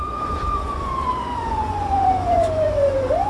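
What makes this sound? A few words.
siren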